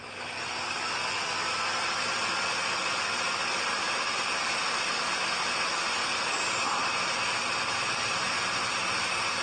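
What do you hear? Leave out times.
Bridgeport milling machine drilling into a metal head housing.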